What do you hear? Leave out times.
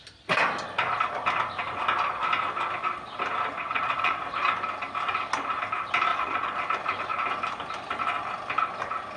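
Electric sliding gate.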